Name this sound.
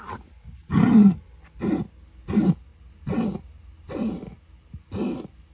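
dog breathing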